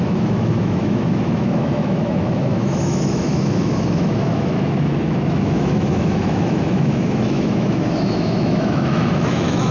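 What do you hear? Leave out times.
Go-kart engines running as several karts lap a track in a large indoor hall, a steady loud drone whose pitch rises and falls as karts accelerate and pass.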